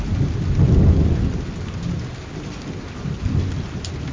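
Thunderstorm ambience: low rolling rumbles of thunder over faint rain, one swelling about a second in and a weaker one near three and a half seconds, dying away toward the end.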